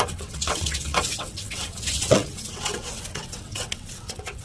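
Small knife cutting through a toasted burger bun and knocking against a steel plate: a run of irregular light clicks, taps and scrapes.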